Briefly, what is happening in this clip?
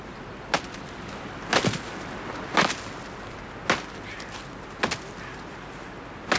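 A stick being swung and struck.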